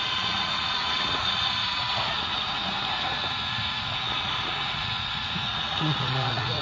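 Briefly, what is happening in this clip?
Small battery-powered electric motors of two homemade toy tractors whining steadily as they strain against each other in a tug-of-war, the whine stepping up and down in pitch a few times.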